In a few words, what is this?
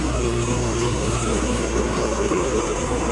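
train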